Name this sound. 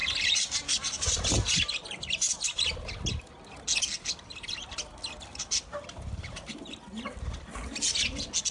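budgerigar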